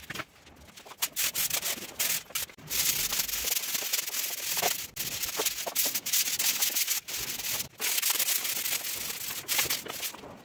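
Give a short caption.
Straw broom sweeping a tiled floor: repeated scratchy strokes of the bristles.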